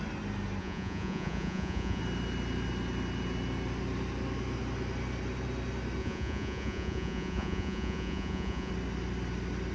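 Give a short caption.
Diesel engine of a semi tractor idling.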